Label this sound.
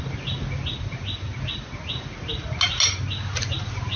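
spoon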